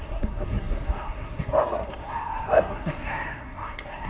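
A dog barks twice, about a second apart, the second bark the louder.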